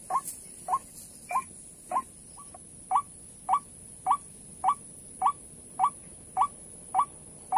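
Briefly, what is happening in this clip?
White-breasted waterhen calling.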